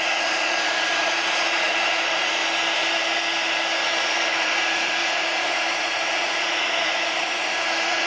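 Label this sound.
heat gun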